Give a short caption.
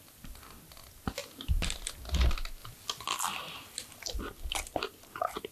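Close-miked biting and chewing of crisp McDonald's sweets: many sharp, irregular crunches and chewing clicks.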